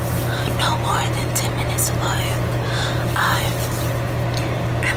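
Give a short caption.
Whispered speech: a woman whispering close to the microphone, over a steady low hum.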